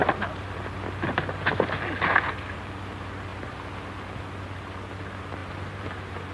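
A quick, irregular run of sharp knocks and clicks, ending in a short swish about two seconds in. After that only the steady hiss and low hum of an old film soundtrack remain.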